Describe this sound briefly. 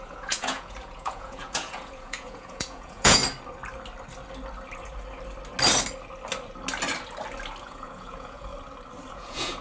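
Dishes being washed by hand in a sink full of water: water sloshing and splashing, with sharp clinks and knocks of crockery against the sink now and then.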